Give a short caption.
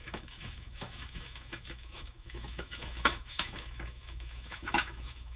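Clear plastic packaging rustling and crinkling with scattered light clicks and knocks as a wooden laptop stand is handled and unwrapped.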